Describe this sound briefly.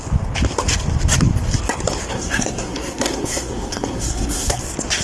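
Scattered sharp knocks and shoe scuffs on a clay tennis court: tennis balls bouncing and players' footsteps.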